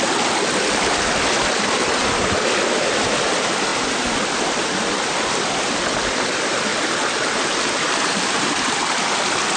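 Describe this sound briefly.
Shallow mountain creek rushing and splashing over rocks and small cascades, a steady, even rush of water.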